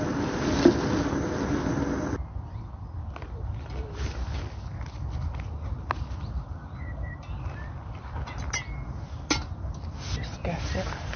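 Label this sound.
camping stove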